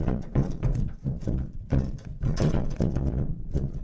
wheelbarrow push on bumpy ground no dirt just clean rattle- steady and more random
recorded with Sony PCM-D50, Tascam DAP1 DAT with AT835 stereo mic, or Zoom H2
bumpy, random, clean, push, wheelbarrow, just, dirt, rattle, steady, more, no, ground